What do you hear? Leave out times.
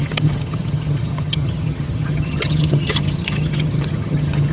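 Biting and chewing fried quail close to the microphone: irregular crisp crunches and snaps as the meat and small bones are bitten through.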